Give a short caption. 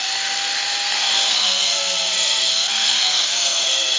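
Electric angle grinder with a flap disc grinding a steel knife blank, its motor whine wavering up and down as the disc is pressed on and eased off.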